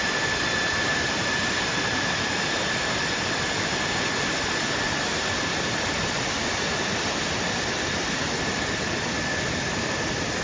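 F-16 Fighting Falcon's jet engine running at idle: a steady rushing roar with a single high whine held throughout.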